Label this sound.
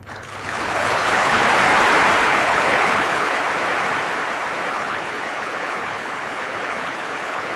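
audience applause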